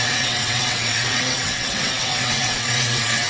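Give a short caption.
Festool AGC 18 cordless angle grinder with a brushless motor, cutting and grinding steel bar in two long passes. Each pass starts with the motor spinning up and stops abruptly.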